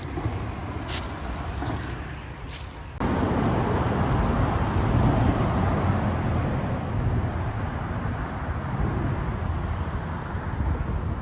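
Highway traffic on the overpass overhead: a continuous rush of tyre and engine noise that jumps much louder about two and a half seconds in, then swells and eases as vehicles pass. The quieter opening holds a few light clicks.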